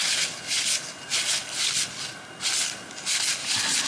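1989-90 NBA Hoops basketball cards being flipped one by one off the top of a pack. Each card slides off with a soft cardboard swish, roughly one every half second or so.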